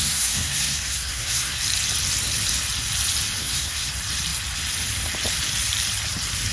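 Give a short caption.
Ground beef frying in a cast iron skillet over a wood fire, a steady sizzle.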